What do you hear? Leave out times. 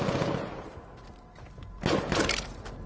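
Bursts of automatic rifle fire in a gunfight, about seven bursts with short gaps between them.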